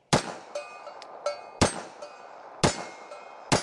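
Four shots from a Beretta 3032 Tomcat .32 ACP pocket pistol, about a second apart. Each shot is followed by the ringing clang of a steel target being hit.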